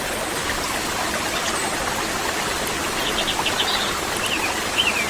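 Steady rush of flowing water, like a stream, with a few short high chirps over it from about three seconds in.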